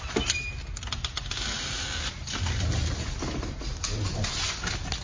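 Metal door lever and latch clicking and rattling as a door is opened, with a few sharp clicks near the start and rustling handling noise after.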